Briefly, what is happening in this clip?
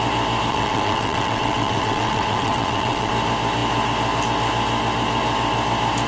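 A steady mechanical hum that holds unchanged throughout.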